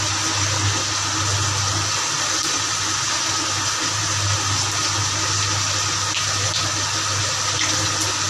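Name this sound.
frying oil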